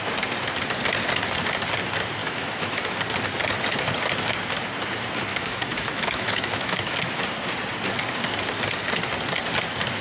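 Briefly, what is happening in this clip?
HO-scale model train of tank cars rolling past on the track.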